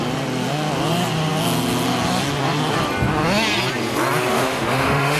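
Two-stroke petrol engines of several 1/5-scale HPI Baja RC buggies racing, each revving up and down in pitch, their whines overlapping.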